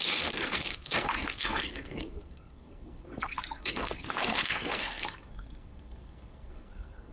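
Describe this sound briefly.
Wellington boots wading into shallow river water over gravel.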